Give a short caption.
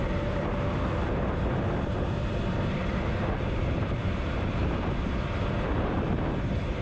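Motorcycle engine running steadily as it is ridden along a street, its pitch drifting a little with speed, over a steady rush of wind and road noise.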